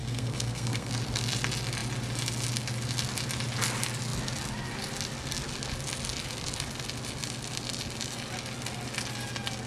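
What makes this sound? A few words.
fire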